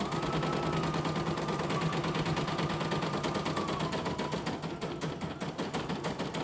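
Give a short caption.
CNY E900 portable embroidery machine stitching a design: a fast, even stream of needle strokes as the embroidery unit moves the hoop.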